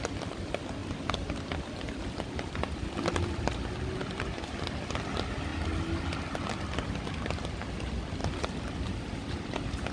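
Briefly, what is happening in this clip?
Heavy rain falling steadily, with many sharp close drop hits over a low rumble of street traffic.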